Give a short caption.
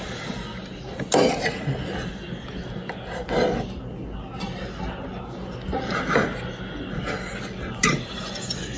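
Tableware handling.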